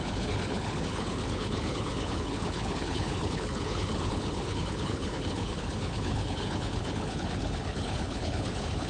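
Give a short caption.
Combine harvester running steadily under load while cutting standing wheat: a loud, unbroken mix of diesel engine, header reel and threshing machinery.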